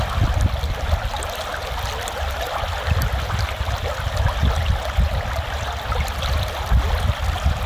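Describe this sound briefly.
Shallow creek flowing over a stony riffle: a steady rush of running water, with uneven low rumbling underneath.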